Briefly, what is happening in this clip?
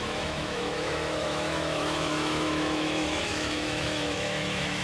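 Big-block V8 engine of a mud truggy running hard at high revs as its tyres churn through deep mud, the engine note steady and loud.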